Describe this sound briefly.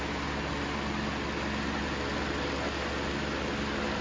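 Electric fan running: a steady whir with a low hum underneath.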